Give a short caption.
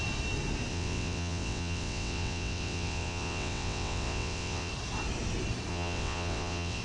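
Makita DUB185 18V cordless blower running: a rush of air with a steady high-pitched fan whine.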